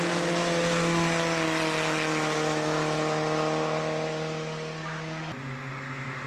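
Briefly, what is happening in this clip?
Race cars' engines running hard at high revs, one car after another, the pitch climbing and dropping with throttle and gear changes. The sound changes abruptly several times as one car gives way to the next.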